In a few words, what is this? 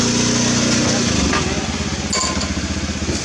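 engine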